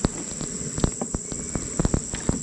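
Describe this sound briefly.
Irregular light clicks and knocks of fishing rod and kayak gear being handled close by, over a steady high insect drone.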